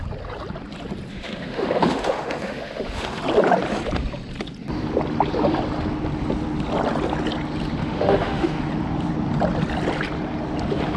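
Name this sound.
kayak paddle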